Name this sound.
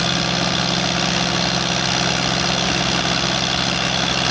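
tractor engine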